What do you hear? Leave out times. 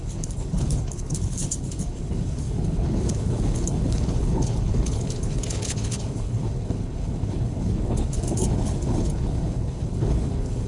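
In-cabin road noise of a 2014 Subaru XV Crosstrek driving on a rough dirt road: a steady low rumble of tyres and engine, with scattered clicks and rattles throughout.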